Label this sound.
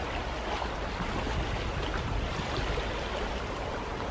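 waves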